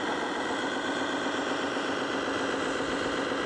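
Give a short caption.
Radio-controlled model truck driving, its engine sound running steadily with a pitch that rises and falls slowly as it moves.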